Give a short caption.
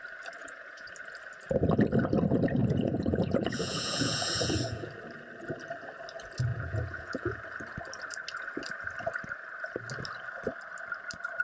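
Underwater sound picked up by a camera in a waterproof housing: water surging in several deep swells that rise and fall, over a constant crackle of small clicks.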